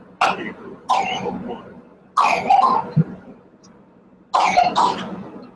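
A person coughing repeatedly, about six harsh coughs in three pairs spread over several seconds.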